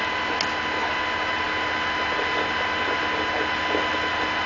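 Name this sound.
electrical hum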